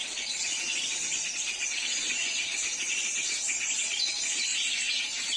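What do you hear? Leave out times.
Many small birds chirping and twittering in quick, overlapping calls over a steady insect hum.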